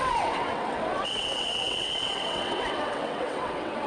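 A referee's whistle gives one long, steady blast about a second in, lasting nearly two seconds, over the chatter of a pool-deck crowd. For a backstroke heat, the long whistle calls the swimmers into the water and to the wall before the start.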